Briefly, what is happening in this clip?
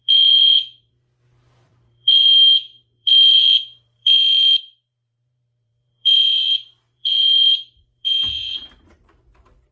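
Edwards ceiling-mount LED horn strobe sounding a fire alarm set off by a pulled pull station.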